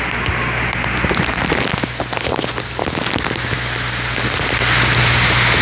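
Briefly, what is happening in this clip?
Heavy rain in strong wind: a steady hiss of rain on pavement and surfaces.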